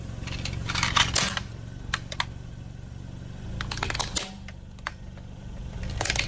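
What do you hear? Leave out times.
A car tyre rolling over brittle coloured tubes laid on a bed of upturned nails, crushing them into tinkling shards in two long crackling stretches.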